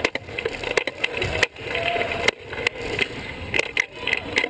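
Sports wheelchair rolling across a hardwood court, heard up close from its own frame: a steady rumble with several sharp knocks and rattles, and a few short squeaks.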